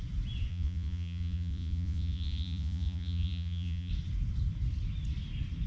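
Outdoor ambience: small birds chirping now and then in the trees over a steady low rumble.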